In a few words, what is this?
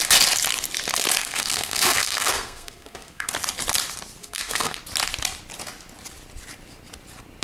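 card pack wrapper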